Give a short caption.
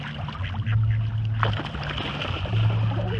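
Lake water lapping and splashing right at the microphone as mallard hens paddle and splash past.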